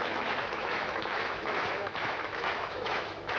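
Audience applauding, a dense, steady clapping that grows sharper and more separate near the end.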